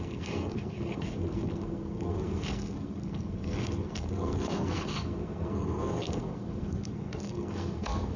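Raw pork being sliced with a kitchen knife and handled by hand: soft, wet squishing and sticky handling noises with scattered small clicks, and a couple of sharp knocks about halfway and near the end.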